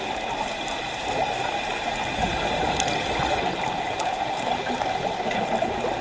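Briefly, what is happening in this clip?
A scuba diver breathing underwater on a regulator.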